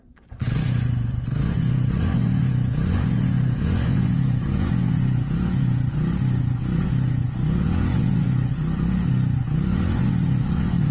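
Hero Splendor Plus single-cylinder four-stroke motorcycle engine kick-started with its freshly cleaned, formerly carbon-fouled spark plug: it catches under half a second in and runs, its speed rising and falling in regular swells about once a second.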